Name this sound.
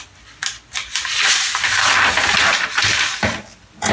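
paper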